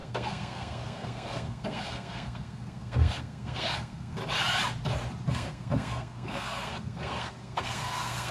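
Paintbrush stroking wet adhesive onto the fabric covering of an aircraft wing: a run of short, scratchy swishes. There is a single low thump about three seconds in, over a steady low hum.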